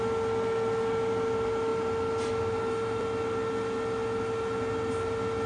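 A steady hum: one unchanging mid-pitched tone with fainter higher tones above it, over a low background hiss.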